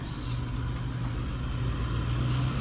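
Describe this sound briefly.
Four-wheel-drive vehicle's engine running steadily, with a few faint ticks and knocks over it.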